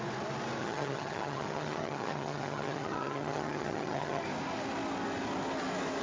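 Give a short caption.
IMCA Modified dirt-track race cars' V8 engines running together around the oval, their pitch rising and falling as the cars accelerate and lift through the turns.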